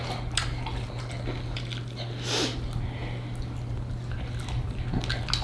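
Close-miked mouth sounds of people chewing and sucking sauced chicken wings off the bone: soft wet smacks and clicks, with a short breath a little under two and a half seconds in. A steady low hum sits underneath.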